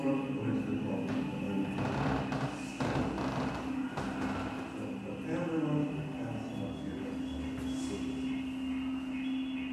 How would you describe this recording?
Sounds from audio and video installations from the Cold Coast Archive project, featuring the Svalbard global Seed Vault (with background Center ambience).